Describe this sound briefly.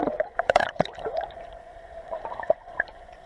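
Action camera plunging into the sea.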